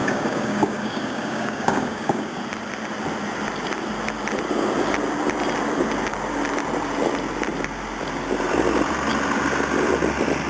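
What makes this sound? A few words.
car engine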